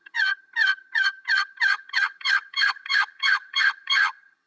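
Wooden turkey box call run through a series of about thirteen hen yelps, about three a second, each note breaking from high to low, imitating a hen turkey to draw in gobblers; the run stops about four seconds in.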